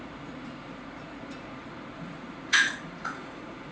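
A utensil clinks against a dish: one sharp clink a little before three seconds in, then a lighter tap.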